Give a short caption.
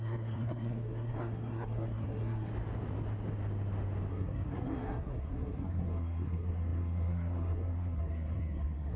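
A vehicle engine drones loudly at a low, steady pitch that drops in steps, with a few sharp knocks.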